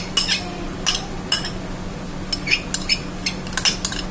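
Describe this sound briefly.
Scattered light clicks and taps of a white bowl knocking against the rim of a glass mixing bowl as whipped cream is tipped out of it, over a faint steady hum.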